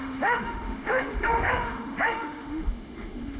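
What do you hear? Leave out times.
Short animal calls in clusters of two to four.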